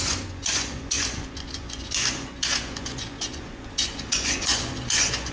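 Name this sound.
vegetable peeler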